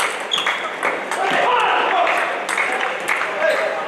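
Table tennis rally: a quick series of sharp clicks as the celluloid-type ball strikes the bats and the table. A voice is heard over it, loudest about one and a half seconds in.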